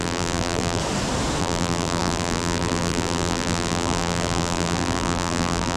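Small mountain stream and waterfall, water rushing steadily.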